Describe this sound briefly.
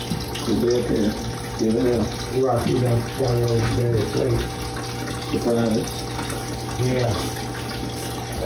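Indistinct voices talking in short phrases over a steady low hum.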